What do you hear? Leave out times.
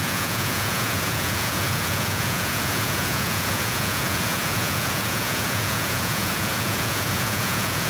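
Steady, unbroken rushing of flowing water, an even hiss across all pitches that does not change.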